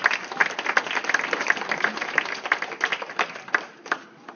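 Audience applauding: many hands clapping together, dying away about four seconds in.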